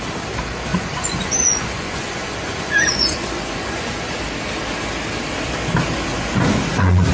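Mountain coaster sled rolling along its metal rail track, with a couple of brief high squeaks in the first half. Near the end it comes into the station with a series of thumps and knocks, the loudest about seven seconds in.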